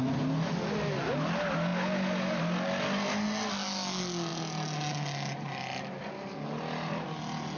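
Talbot Sunbeam rally car's four-cylinder engine revving hard as the car drifts, its pitch rising and falling, with the tyres squealing and skidding under wheelspin.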